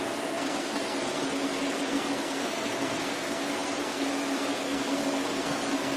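Steady rushing noise of an indoor pool hall with a water slide, water running and ventilation blending into one even wash, with a faint steady hum underneath.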